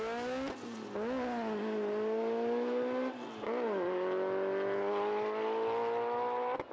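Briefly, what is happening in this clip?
Drag-racing car's engine at full throttle from the launch: the revs dip as it pulls away.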